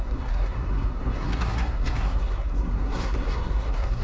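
Mini excavator's diesel engine running with a steady low drone, heard from inside the cab as the machine travels, with scattered clanks and rattles.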